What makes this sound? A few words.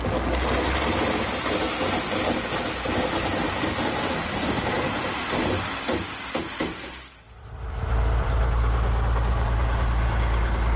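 heavy machinery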